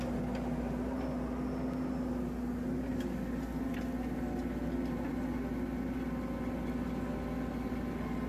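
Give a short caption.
CAT 308 mini excavator's diesel engine running steadily with a low hum, while the Gyru-Star screening bucket works soil and mulch.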